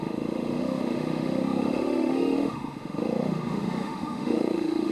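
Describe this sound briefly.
Husqvarna TE310R dirt bike's single-cylinder four-stroke engine running under way, its revs rising and falling with the throttle.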